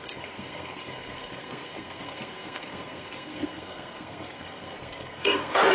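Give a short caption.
A pan of fish curry simmering with a soft, steady sizzle, while steel kitchenware clinks against the pan.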